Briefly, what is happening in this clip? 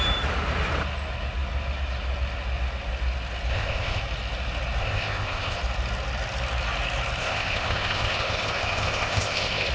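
Diesel locomotives running at close range.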